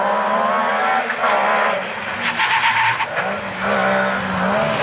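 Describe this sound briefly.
MG Metro 6R4 Group B rally car's 3-litre V6 driven hard past at speed, its revs climbing and dropping again and again through gear changes and lifts. The revs dive sharply just before the midpoint.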